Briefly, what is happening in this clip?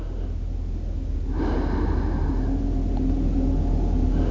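A woman breathing slowly and deeply.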